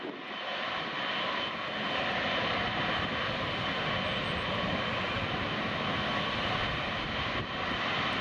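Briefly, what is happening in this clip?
Boeing 777-300ER's GE90 turbofans at taxi power.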